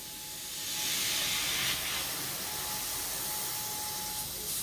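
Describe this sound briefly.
FastCut Elite Series CNC plasma table's torch cutting metal plate.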